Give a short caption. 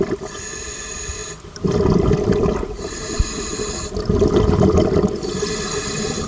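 Scuba diver's regulator breathing underwater.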